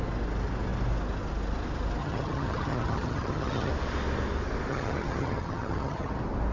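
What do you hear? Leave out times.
Steady road traffic noise from a multi-lane city street, with a constant low rumble.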